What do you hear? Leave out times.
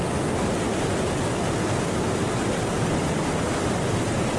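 Creek in flood pouring over limestone ledges and a low waterfall, loud and steady rushing water with no letup.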